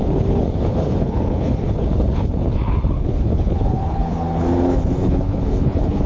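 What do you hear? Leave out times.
Porsche 997 911's flat-six engine revving up and easing off again and again as the car is driven hard through an autocross course, over heavy wind rumble on a camera mounted outside the car.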